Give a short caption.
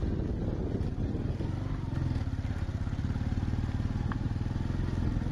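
Motorcycle engine running at a steady speed while riding, with wind and road noise.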